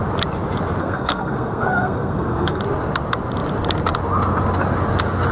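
City street traffic noise: a steady rumble of engines and tyres, with irregular sharp clicks and a few short squeaky glides.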